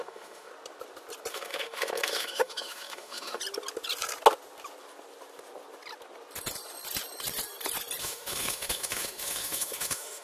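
Irregular scraping, scratching and knocking, with one sharp knock about four seconds in and a second run of quick clicks and scrapes in the last few seconds.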